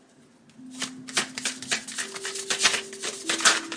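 A deck of tarot cards being shuffled by hand: a rapid run of quick card-on-card flicks and slaps that starts about a second in and keeps going.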